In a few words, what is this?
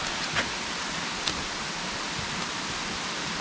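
creek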